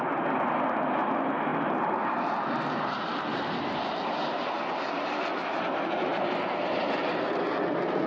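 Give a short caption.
Red Arrows' BAE Hawk T1 jets flying a display pass.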